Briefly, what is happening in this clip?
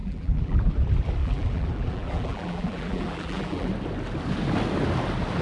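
Sea water rushing and splashing along the bow of a Swanson 36 sailing yacht under way, with wind buffeting the microphone.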